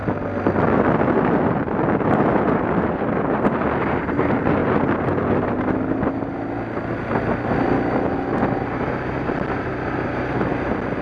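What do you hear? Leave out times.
An engine running steadily, with wind noise on the microphone.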